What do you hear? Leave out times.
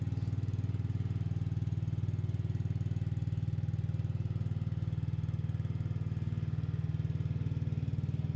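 Kingtech A33HR coconut milk pressing machine running, its motor driving the press with a steady low hum.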